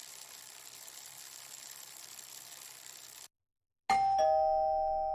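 A steady hiss for about three and a half seconds, then a two-note ding-dong doorbell chime, high note then lower, ringing out slowly.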